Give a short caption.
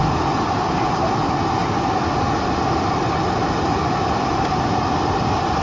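Steady interior noise of a Boeing 747-400ER taxiing, heard from the passenger cabin: an even rush of engine and air noise with a steady whine that holds one pitch throughout.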